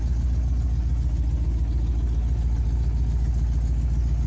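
1987 Chevrolet R10/C10 pickup's engine idling steadily, a deep, even pulse.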